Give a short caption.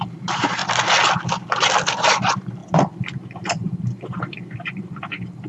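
A person chewing a crispy pretzel-breaded chicken fry with the mouth close to the microphone.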